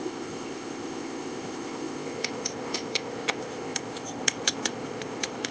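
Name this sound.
kitchen sounds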